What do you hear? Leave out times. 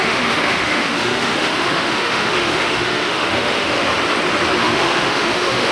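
Cars and motorcycles circling the vertical wooden wall of a well-of-death show: engines running and wheels on the planks making one steady, loud, unbroken din.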